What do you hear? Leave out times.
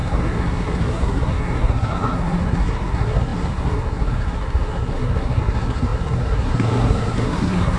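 Sport motorcycle engine idling steadily close to the microphone, with faint voices of a crowd of bystanders in the background.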